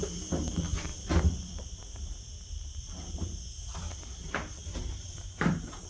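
Steady high drone of insects outside, over a few soft footsteps on a tiled floor, the clearest near the start and about a second and a half and five and a half seconds in.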